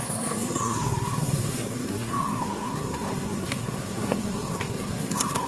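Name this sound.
animal call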